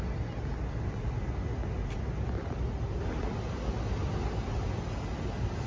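Steady low rumbling outdoor noise, with a faint click about one and a half seconds in.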